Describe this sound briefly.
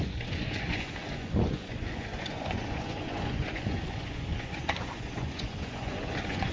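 Mountain bike riding down a dirt trail: wind buffeting the camera microphone over the tyres rolling through dirt and dry leaves, with scattered clicks and rattles from the bike over bumps.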